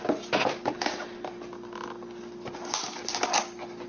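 Shrink-wrapped cardboard trading-card hanger box being handled, its plastic wrap crinkling with scattered clicks, busier in the second half with a sharp click about three seconds in, over a faint steady hum.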